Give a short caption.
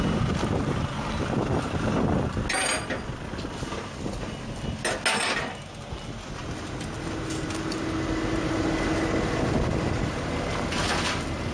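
2009 Fendt 820 Vario's 6.1-litre six-cylinder diesel engine running under load as the tractor climbs steel ramps onto a low-loader trailer.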